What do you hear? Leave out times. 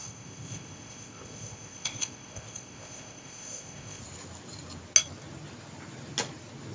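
Metal spoon stirring dry rolled oats in a ceramic bowl, with a few clinks of the spoon against the bowl.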